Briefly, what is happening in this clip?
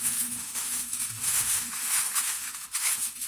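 Aluminium foil crinkling and crackling as hands fold it and press it tightly down around a glass dish, a continuous irregular crackle.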